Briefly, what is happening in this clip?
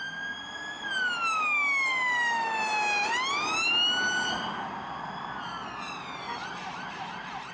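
Road traffic running past on a busy road.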